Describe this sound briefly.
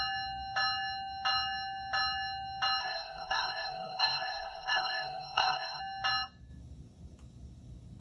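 Bachmann HO-scale ALC-42 Charger model's sound decoder playing its locomotive bell through the onboard speaker.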